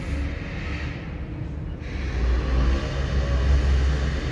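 A low outdoor rumble that swells louder about halfway through and is loudest near the end.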